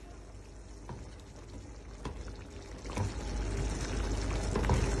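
Spatula stirring a thick meatball-and-potato stew in a nonstick pan: a few faint taps at first, then wet sloshing and scraping that grows louder from about three seconds in.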